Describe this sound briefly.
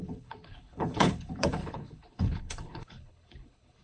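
Irregular knocks, clunks and rattles of a bow-mounted Minn Kota trolling motor being handled and deployed on a fibreglass boat deck, mixed with footsteps on the deck.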